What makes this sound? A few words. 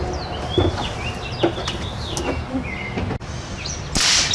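air rifle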